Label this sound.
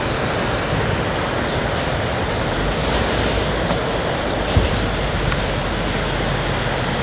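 ambient noise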